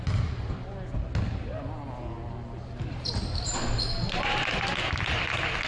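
Gym sounds around a free throw. For the first three seconds there are only faint voices. From about four seconds in, sneakers squeak sharply on the hardwood court and a basketball bounces as the players move off.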